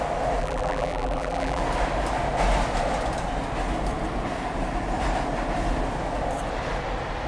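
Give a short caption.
Market-Frankford Line subway train in motion, heard from inside the car: a loud, steady rumble of wheels on rail.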